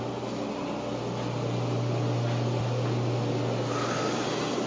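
A steady low hum under an even hiss, from a fan or motor running; the hiss grows brighter near the end.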